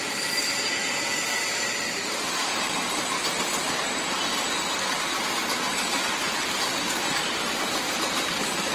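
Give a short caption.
Packing machine running: a continuous, dense mechanical clatter and hiss.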